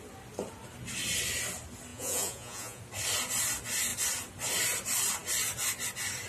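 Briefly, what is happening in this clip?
A pastel stick scratching back and forth on drawing paper, shading an area in quick strokes.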